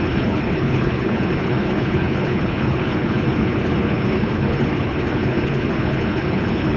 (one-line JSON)
{"title": "wind energy plant, Candal, Portugal, entrance door - windenergyDoor", "date": "2012-07-21 09:50:00", "description": "shotgun att the entrance door of the tower", "latitude": "40.84", "longitude": "-8.18", "altitude": "1098", "timezone": "Europe/Lisbon"}